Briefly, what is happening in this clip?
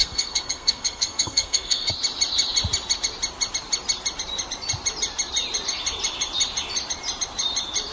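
Great spotted woodpeckers calling.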